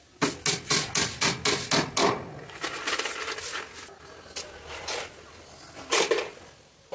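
Hammer blows on a plywood frame, nailing its joints: a quick run of about eight sharp strikes, followed by quieter handling sounds and one louder knock later on.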